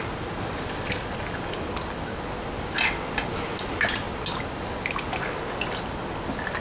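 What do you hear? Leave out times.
Light scattered clicks and drips from handling wet, soaked chana dal as it is moved toward the mixer jar. The grinder is not running.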